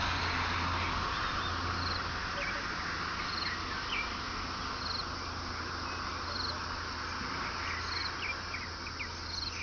Early in the morning next to the road, Insects, Chicken cry, Facing the reservoir, Dog sounds, A variety of birds call, traffic sound, Binaural recordings, Sony PCM D100+ Soundman OKM II
Miaoli County, Taiwan, 19 September 2017